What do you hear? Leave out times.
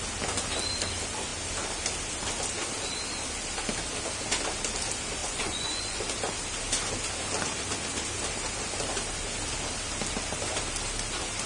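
Steady rain falling, with scattered drips and taps.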